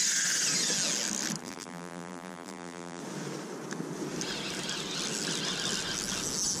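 Spinning reel buzzing in two spells, strongest over the first second and a half and again near the end, as a hooked winter steelhead is played. Wind rumbles on the microphone underneath.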